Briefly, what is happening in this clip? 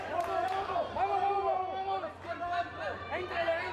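Several people talking and shouting at once, their voices overlapping throughout, over a low steady hum.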